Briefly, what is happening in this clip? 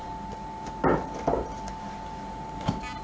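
A tarot deck set down on a table: three short light knocks.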